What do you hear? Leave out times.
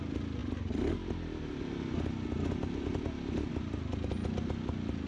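Trials motorcycle engine blipped and revved in short bursts, its pitch repeatedly rising and falling, as the bike climbs over boulders, with sharp knocks scattered through it.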